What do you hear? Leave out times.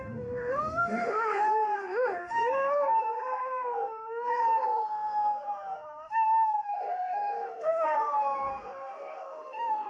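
Borzoi (Russian wolfhound) howling.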